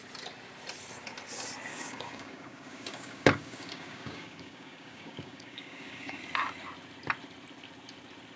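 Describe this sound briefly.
Heavy rain falling on a wooden deck: a steady, even hiss with a few sharp clicks scattered through it and a faint low hum underneath.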